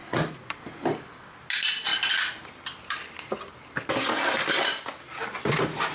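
Handling noise on a wooden workbench: metal gun parts clinking and knocking as they are set down and moved, a run of sharp irregular clicks. A cardboard mailing box is picked up and handled near the end.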